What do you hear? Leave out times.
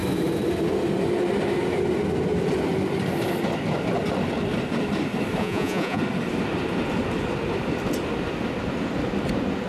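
Electric commuter train running past close by.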